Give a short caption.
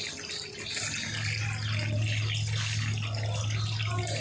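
Water splashing faintly from a hand pump's spout onto the platform below.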